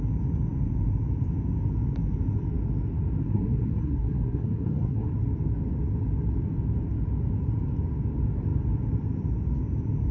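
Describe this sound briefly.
Steady jet airliner cabin noise heard from a window seat beside the engine during the approach to landing: a low, even rumble of engines and airflow, with a faint steady tone above it.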